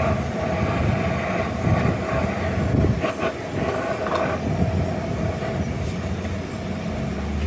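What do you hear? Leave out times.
Gas brazing torch hissing steadily while brass rod is melted into the bore of a cast differential housing, over a steady machine hum.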